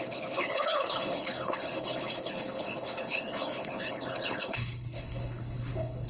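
Raw chicken liver being picked up and dropped into a plastic bowl: small wet clicks and taps. About half a second in comes a short high-pitched cry, the loudest sound. Just before the end a sharp click, after which only a steady low hum remains.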